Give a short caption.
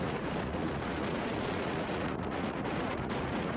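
Strong wind buffeting the microphone.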